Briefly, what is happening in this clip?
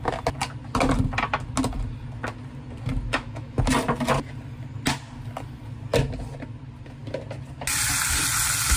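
Kitchen knife chopping bell peppers on a wooden cutting board, a run of sharp, irregular knocks, with pieces handled into plastic containers.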